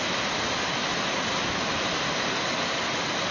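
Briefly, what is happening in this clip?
Waterfall: water pouring down stepped rock ledges in a steady, even rush.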